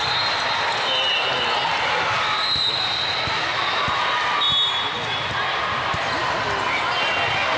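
Busy volleyball hall din from many courts: a constant crowd of voices, with balls being bounced and hit and short, thin, high squeaks throughout.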